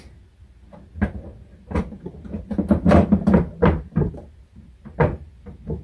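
Clear plastic lid of a Brinsea Ovation 56 EX incubator being set down and seated on its plastic base: a string of plastic knocks and clicks, loudest in a cluster around the middle, with a last sharp knock shortly after.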